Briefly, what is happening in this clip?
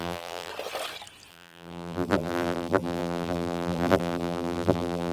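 Shallow river water running, with hands splashing in it as fish pieces are rinsed.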